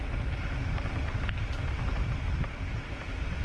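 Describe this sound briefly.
Wind buffeting a helmet- or bike-mounted action camera's microphone, mixed with a steady low rumble of mountain bike tyres rolling over the trail on a downhill run.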